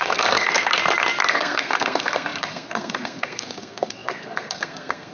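Small crowd of guests applauding by hand: thick clapping at first that thins to a few scattered claps and dies away over the next few seconds.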